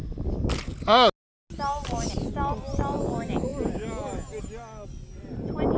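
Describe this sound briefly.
People talking over the high whine of an electric ducted-fan model jet in flight.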